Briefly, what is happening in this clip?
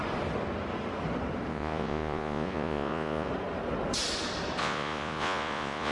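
Arrow Dynamics looping coaster train rolling along its steel track into an enclosed station with a steady rumble.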